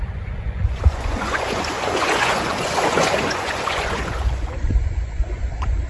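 Splashing water as a hooked trout is brought to the landing net in shallow water, from about half a second in until about four and a half seconds in. Before and after it, a low wind rumble on the microphone.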